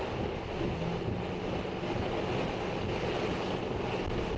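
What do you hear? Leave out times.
Heavy rain and wind beating on a car, heard from inside the car as a steady, dense rush, with the low hum of the car's engine underneath.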